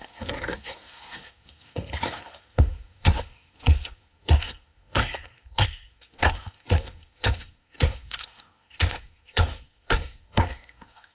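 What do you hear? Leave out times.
Broad-bladed machete chopping into wood, splitting a short log into kindling.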